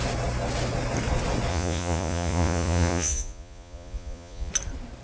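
Vinyl electrical tape being pulled off its roll and wrapped around a cable connector: a steady crackling peel that stops abruptly about three seconds in, followed by a single click near the end.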